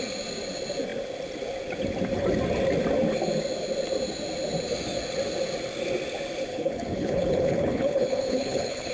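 Muffled underwater noise picked up through a camera housing, with the gurgling of scuba divers' exhaled bubbles from their regulators swelling up about two and a half seconds in and again near the end.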